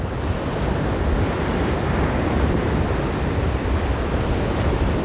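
Ocean surf washing and breaking, with wind rumbling on the microphone; the wash swells over the first couple of seconds and then holds steady.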